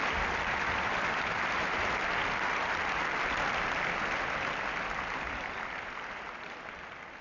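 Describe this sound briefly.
Concert audience applauding steadily.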